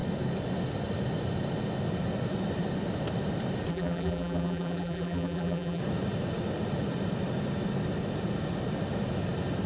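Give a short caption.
Steady engine and road noise of a moving car, heard from inside the vehicle, with no change in speed or pitch.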